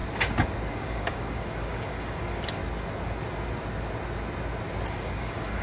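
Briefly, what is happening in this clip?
A steel wrench clicking and clinking against the manual shifter's mounting bolts as they are worked loose by levering against the shifter handle. It gives a handful of short, separate metal clicks.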